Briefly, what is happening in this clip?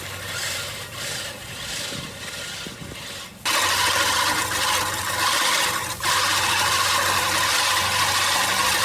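American Lawn Mower Company 1815-18 push reel mower cutting tall grass: the spinning reel blades make a dry rasping whirr as they shear the grass against the bed knife.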